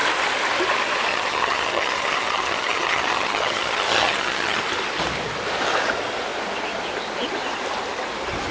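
Shallow, stony river flowing, a steady rush of water.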